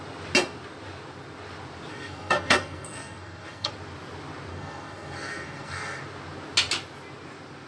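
Several sharp knocks and clinks of a nonstick frying pan being moved on a steel gas stove, some in quick pairs, with two short bird calls about two-thirds of the way through.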